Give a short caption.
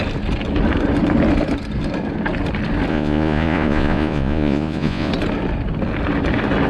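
Mountain bike rolling down a rough dirt trail: a continuous rapid clatter of the bike shaking over the bumps, with the tyres crunching on the dirt.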